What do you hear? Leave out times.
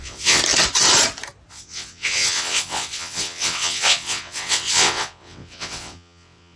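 A trading-card booster pack's wrapper being torn open.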